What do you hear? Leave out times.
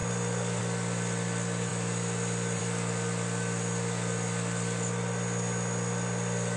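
Bench grinder motor running steadily while an engine valve from a Honda F23A1 cylinder head is held against its spinning wheel to scrub off carbon deposits.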